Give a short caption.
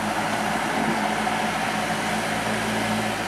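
A road vehicle's engine runs steadily.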